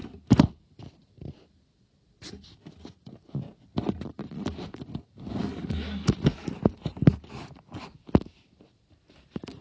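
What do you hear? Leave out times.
Close, irregular scraping and scratching, scattered with sharp clicks and knocks and broken by short quiet gaps: handling noise of the camera rubbing and bumping against a reptile and its terrarium decor.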